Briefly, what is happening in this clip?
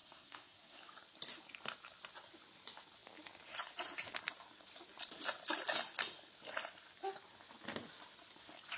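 A litter of puppies suckling at their mother.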